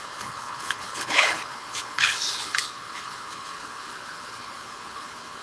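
Kitchen knife slicing through a ripe heirloom tomato on a cutting board: a handful of short, soft cutting and scraping sounds between about one and three seconds in, the loudest about one and a half seconds in, over a faint steady hum.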